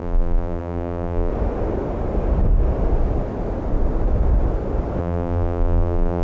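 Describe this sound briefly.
Outdoor field recording.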